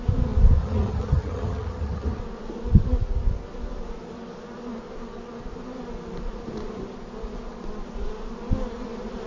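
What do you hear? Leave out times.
Honeybees buzzing at a hive entrance: a steady hum of many bees, with single bees buzzing loudly as they fly close past.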